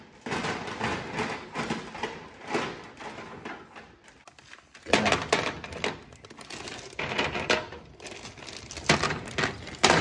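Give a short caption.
Clear decorative fireplace crystals being poured from a plastic bag into an electric fireplace's ember bed: a dense stream of small clicks and rattles as the pieces tumble onto each other, with the bag crinkling.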